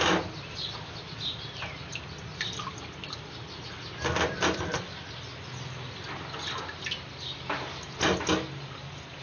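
Palmyra palm fruit being rubbed clean by hand in water in a stainless steel bowl: soft sloshing and dripping, with a few sharper splashes or knocks against the bowl at the start, about halfway, and twice near the end.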